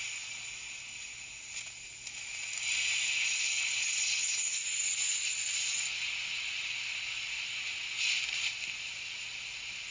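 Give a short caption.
Compressed air slowly leaking from an air tank: a steady high hiss.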